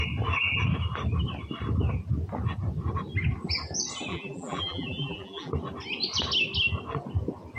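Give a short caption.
Several songbirds singing in varied phrases.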